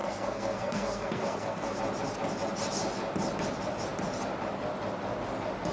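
Chalk writing on a chalkboard: short, irregular scratching and tapping strokes as words are written out, over a steady background hum.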